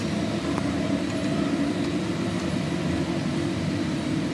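Steady machine hum in a workshop, with a single sharp metal clink just after the start.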